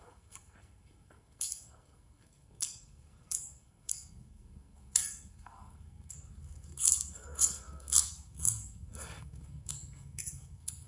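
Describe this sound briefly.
Close-up eating of noodles: wet chewing and slurping with many quick mouth smacks and clicks.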